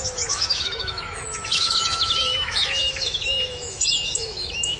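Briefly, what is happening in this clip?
Several songbirds singing and calling at once, a busy chorus of overlapping chirps, trills and short whistled notes.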